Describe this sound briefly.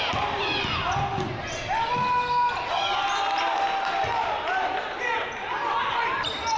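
Live game sound of a basketball game in a gym: the ball dribbling and bouncing on the wooden court amid players and spectators shouting, with short knocks and squeaky chirps scattered throughout.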